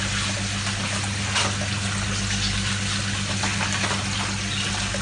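Steady low electrical hum under a trickling-water hiss, with one short click about a second in.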